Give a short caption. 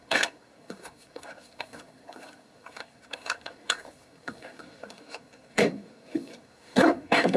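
Irregular clicks, knocks and light metallic clatter of hand work with small hardware on a wooden frame: bolts, wing nuts and the painted wooden feeder parts being handled and set against each other, with a few louder knocks.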